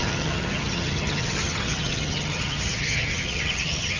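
Small birds chirping: many short, quick chirps scattered throughout, over a steady low hum.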